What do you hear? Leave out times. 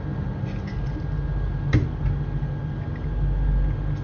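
Hot air rework gun blowing steadily, a constant airflow rush with a faint high whine, as it heats glued-in wires. Scattered small clicks of a metal pick against the plastic housing.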